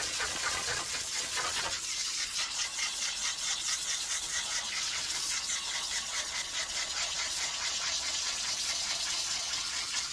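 Water spraying from a grooming-tub bathing hose into a husky's thick wet coat: a steady rushing spray with a fast pulsing to it that cuts off suddenly at the very end.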